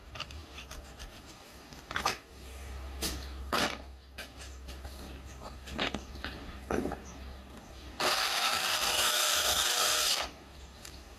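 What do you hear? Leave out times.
An angle grinder runs against a small metal plate.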